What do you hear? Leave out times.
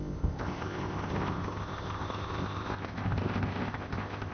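Wind buffeting the microphone over a motorcycle's engine and road noise while riding. The sound shifts abruptly several times.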